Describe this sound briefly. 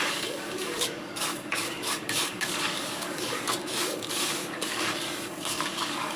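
Dry puffed rice rustling and crackling as it is stirred with a plastic spatula in a plastic bowl: a continuous run of soft, irregular scrapes and light clicks.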